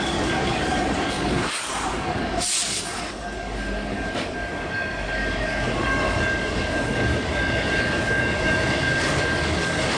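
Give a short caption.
A train rolling past, its wheels clattering over the rail joints, with a steady high-pitched tone held over the rumble.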